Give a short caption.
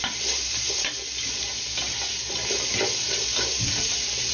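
Diced onion and cumin sizzling in hot oil in a metal pot while a spatula stirs them, scraping and clicking against the pot's bottom and sides many times. The onion is being cooked to soften it.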